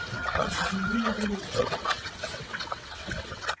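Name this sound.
rooster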